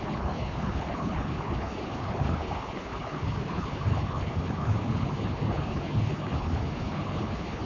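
Water of a man-made waterfall cascading down rock ledges: a steady rushing hiss, with a low, uneven rumble underneath.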